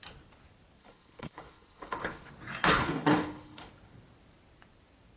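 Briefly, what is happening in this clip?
Hand tools and a workpiece being handled at a bench vise: a few scattered knocks and clicks.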